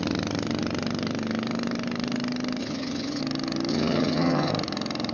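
Motorcycle engines running at low speed: one engine's tone climbs slowly in pitch over a couple of seconds, then turns rougher briefly a little after four seconds in, over a steady hiss.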